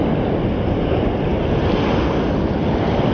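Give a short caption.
Ocean surf breaking and washing up a sandy beach in a steady roar, swelling now and then as waves come in, with wind buffeting the microphone.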